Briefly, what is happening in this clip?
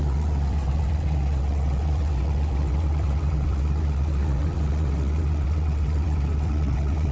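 Twin-turbo 4x4 Silverado pickup's engine idling loudly and steadily close by, with a deep, even low rumble and no revving.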